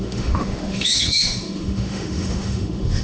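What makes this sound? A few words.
parrot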